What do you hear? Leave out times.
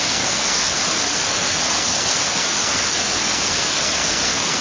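White water pouring over a rocky river drop: a steady, loud rush that does not change.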